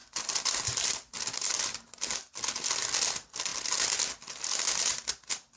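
MoYu WR M 2021 Maglev 3x3 speed cube being turned fast by hand: dense runs of plastic clicking and clacking from the turning layers, broken by short pauses. The cube is new, not yet broken in and without added lube.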